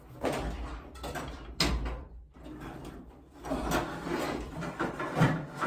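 A heavy cast-aluminum light fixture and its metal hanging rods scraping and clanking as it is brought down a stepladder, with a sharp knock about one and a half seconds in.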